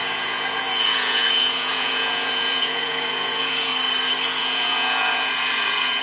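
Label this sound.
power tool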